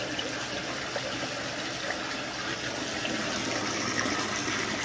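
Water running steadily through a homemade sluice box, rippling over expanded-metal riffles.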